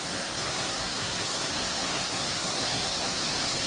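Waterfall cascading over rock and splashing into a shallow stony pool: a steady, unbroken rush of falling water.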